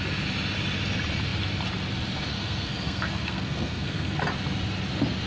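Tugboat engine running with a steady low drone and an even hum, with a few faint ticks from hand work on the fender chain in the second half.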